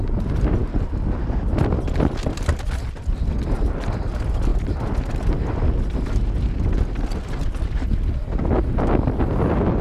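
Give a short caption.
Wind buffeting the microphone of a helmet-mounted GoPro while a Santa Cruz Bronson mountain bike is ridden over rough singletrack. Tyre noise runs throughout, with a constant chatter of quick irregular knocks and rattles from the bike.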